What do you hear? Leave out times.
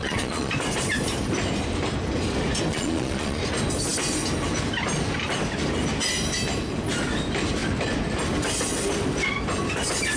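Freight train of boxcars and tank cars rolling past at close range: a steady rumble with the wheels clicking over rail joints, and now and then a brief high squeal from the wheels.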